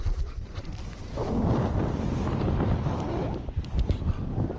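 Airflow buffeting the camera's microphone as a tandem paraglider lifts off after the launch run: a loud, low wind rumble that swells about one and a half seconds in and eases again near the end.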